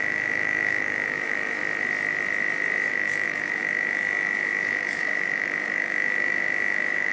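Delta robot prototype running its pick-and-place routine: a steady high-pitched electrical whine that holds one pitch, cuts off sharply near the end, and is followed by a short click.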